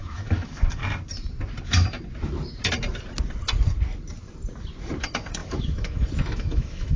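Knocks and clicks of someone climbing a metal ladder and clambering onto a sailboat's deck, over the rumble of a body-worn camera being handled. A faint, thin high tone comes and goes from about two and a half seconds in.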